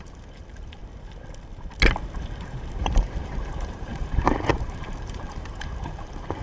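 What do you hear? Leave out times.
Underwater sound picked up by an action camera lying on the seabed.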